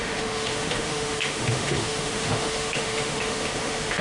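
Flour-dredged fish fillets frying in oil in a skillet: a steady sizzle with scattered crackles and a few louder pops near the end, over a steady hum.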